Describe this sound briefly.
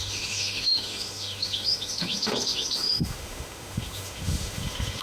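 Small songbirds singing repeated high, fast trills and chirps.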